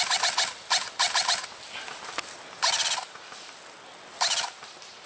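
M4-style airsoft electric rifle (AEG) firing short full-auto bursts, each a rapid buzzing rattle. The longest burst comes at the start, with shorter ones about a second, three seconds and four and a half seconds in.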